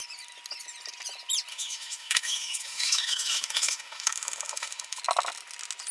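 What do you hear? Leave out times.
Hand-tool work on a wall outlet's wiring: a couple of sharp clicks from an Irwin Vise-Grip wire stripper as wire ends are stripped, with scattered faint high squeaks and scraping.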